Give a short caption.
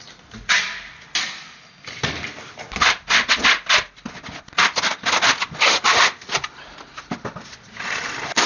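Hand work of setting large floor tiles with plastic self-levelling clips: clicks, knocks and scraping rubs as clips and caps are fitted and tightened at the tile corners.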